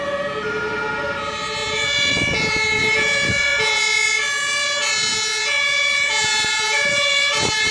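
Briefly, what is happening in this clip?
German two-tone fire truck sirens (Martinshorn) sounding, several at once at different pitches and out of step, each stepping back and forth between a high and a low note. Truck engines can be heard passing under them.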